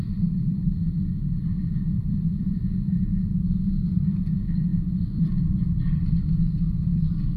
Lithuania, metallic fence
contact microphones and geophone on the fence